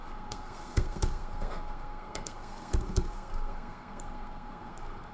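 Computer keyboard typing: scattered key clicks with a couple of heavier clusters of presses, about a second and a half and three seconds in.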